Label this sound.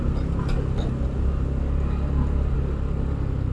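motorcycle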